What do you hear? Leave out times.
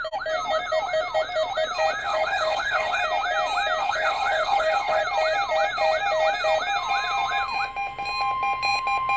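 Several weather alert radios sounding their alarms together for a Required Weekly Test.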